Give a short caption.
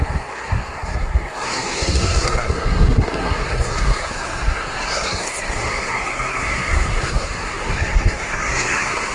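Electric motor and gearbox of a Tamiya Toyota Hilux High-Lift RC crawler truck whining as it drives, the whine wavering up and down in pitch.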